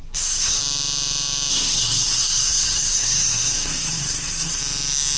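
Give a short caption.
Coil tattoo machine buzzing steadily as it lines a tattoo outline into skin.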